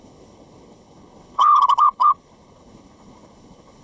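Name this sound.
dove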